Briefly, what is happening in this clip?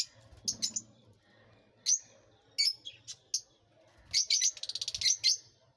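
A flock of Fischer's lovebirds calling: sharp, high-pitched chirps, singly and in quick runs.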